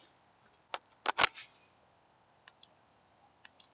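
Small sharp paired clicks, one pair about once a second, of a SIRT laser training pistol's trigger being pressed and reset during dry fire. About one and a half seconds in comes a much louder sharp knock and clatter, the loudest sound here.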